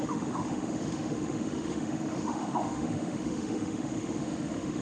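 A small boat's motor running steadily: an even hum with a constant low tone, with a few faint short chirps over it.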